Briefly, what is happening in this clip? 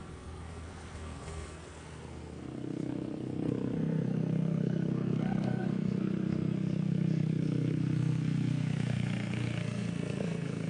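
A motor engine running steadily, low and even.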